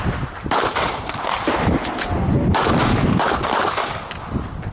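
Pistol shots from an STI 2011 Edge in .40 S&W, fired in a rapid string with several quick pairs, each crack followed by a short echo.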